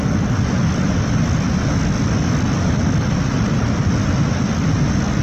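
Waterfall roar: a steady, even rushing, heaviest in the low end.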